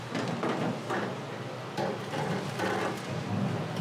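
Kitchen clatter: a handful of short, sharp knocks and clacks of utensils and fryer baskets, the loudest two about two and about three seconds in.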